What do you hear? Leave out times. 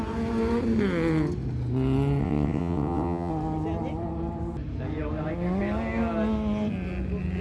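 Race car engines on a dirt track revving hard, their pitch climbing and dropping again and again as the cars accelerate and lift off through the corners.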